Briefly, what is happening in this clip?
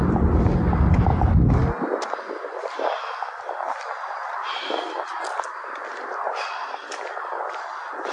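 A small dog whining.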